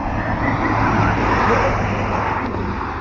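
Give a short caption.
A car driving past on the road.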